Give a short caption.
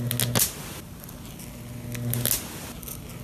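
High-voltage arc of a homemade Jacob's ladder running between two bare copper wires: it buzzes as it climbs.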